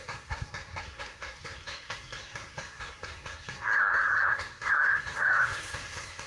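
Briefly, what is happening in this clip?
Harsh, rasping animal calls in two series.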